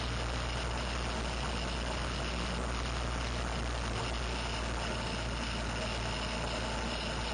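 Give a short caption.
Motorcycle engine running steadily at highway cruising speed, with wind and road noise rushing past, heard from on board the moving bike.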